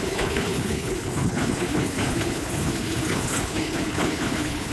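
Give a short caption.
Kintetsu 2800-series electric train, coupled to a 1233-series set, pulling into the station.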